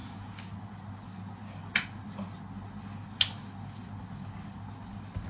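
Two sharp clicks about a second and a half apart, the second the louder, and a weaker click near the end, over a steady low hum and a faint high whine.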